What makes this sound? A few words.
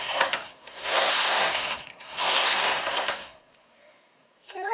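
knitting machine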